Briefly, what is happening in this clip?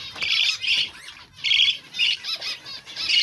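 Budgerigars calling.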